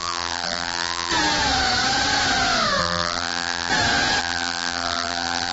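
FPV quadcopter's electric motors and propellers whining loudly, heard from the camera on board. Several pitches rise and fall together as the throttle changes, dipping about half a second in and again about two and a half seconds in.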